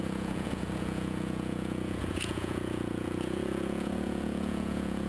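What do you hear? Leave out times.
ATV engine running under way along a dirt trail, its note rising and falling with the throttle, with the machine rattling and scraping over the rough ground.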